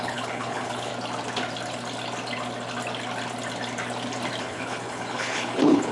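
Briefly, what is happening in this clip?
Aquarium filter water trickling steadily over a low, steady hum.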